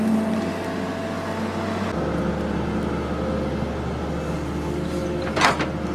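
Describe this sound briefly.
Hydraulic excavator's diesel engine running steadily while it digs mud.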